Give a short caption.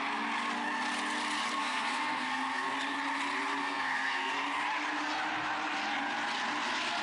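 Several drift cars' engines revving up and down over and over as they slide sideways around the track, with a constant hiss of tyres skidding and squealing.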